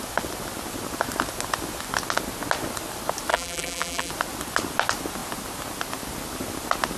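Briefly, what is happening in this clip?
Wood crackling as a Swedish fire torch log burns from the inside: scattered sharp pops and snaps.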